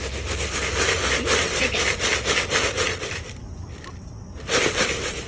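Chicken feed being shaken in a container, a continuous rattling that stops for about a second near three and a half seconds in and then starts again.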